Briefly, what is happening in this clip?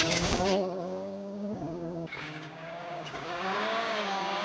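Volkswagen Polo GTI R5 rally car's 1.6-litre turbocharged four-cylinder engine at full throttle, rising and falling in pitch through quick gear changes, with tyres scrabbling on loose gravel.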